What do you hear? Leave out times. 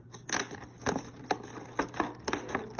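Clear plastic blister packaging of a diecast toy-car multipack crackling as fingers press and pry at it to open it.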